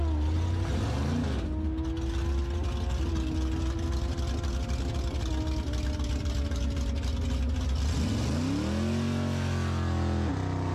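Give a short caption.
Big-tire Chevy Nova SS drag car's engine revving hard through a burnout on Hoosier slicks.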